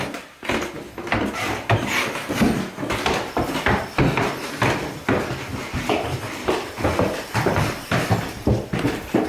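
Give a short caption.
Footsteps and irregular knocking and clattering in a room with a wooden floor.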